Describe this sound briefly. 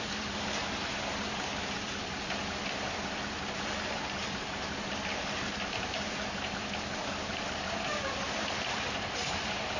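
Concrete mixer truck running steadily with its drum turning while wet concrete slides down the discharge chute with a continuous rushing sound, and scattered short scrapes and clicks of hand tools working the concrete.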